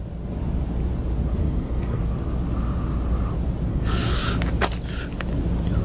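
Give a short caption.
Outdoor ambience: a steady low rumble.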